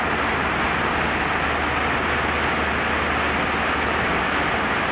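Steady cabin noise inside an Airbus A319 airliner: an even rush of air with a low engine hum underneath.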